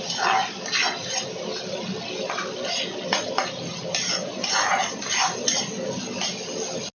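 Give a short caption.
Spatula scraping and stirring green chillies frying in a black kadai.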